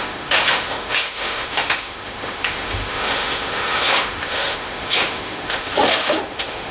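Plastic packets and cloth being handled and pulled from a drawer, crinkling and rustling in a string of short irregular bursts.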